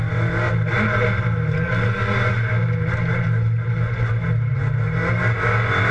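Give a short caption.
Rally car engine heard from inside the cabin, driven hard on a special stage.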